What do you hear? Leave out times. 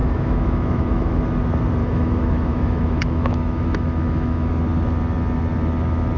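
Airbus A320-232's IAE V2500 turbofan engines running at high power during takeoff, heard inside the cabin as loud, steady engine noise with a constant low hum and a few faint clicks.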